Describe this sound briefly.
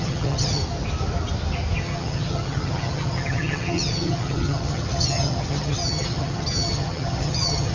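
Birds chirping again and again in short, high, downward-slurred notes.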